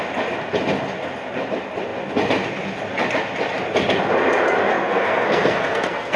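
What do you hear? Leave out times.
Iyotetsu 3000 series electric train running along the line: a steady rumble of wheels on rail with frequent clacks from the rail joints, heard from inside the leading car.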